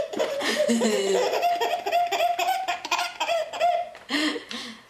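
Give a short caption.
A six-month-old baby laughing hard: long runs of rapid, high-pitched belly laughs.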